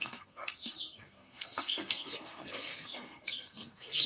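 Close-up eating sounds: a person chewing a mouthful of rice and meat, with irregular wet smacking and mouth clicks.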